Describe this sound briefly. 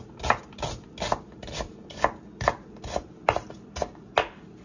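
Kitchen knife chopping seasoning vegetables on a cutting board.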